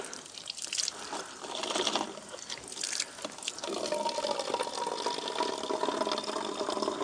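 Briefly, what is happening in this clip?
Spring water trickling and dripping into a plastic bottle held under a small mountain-spring outlet, faint, with scattered small drip ticks.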